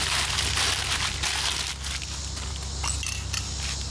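Used masking tape crumpled into a wad by hand: a run of crackling crinkles for about two seconds, then quieter with a few light clicks.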